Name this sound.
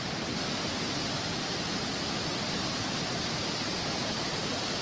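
river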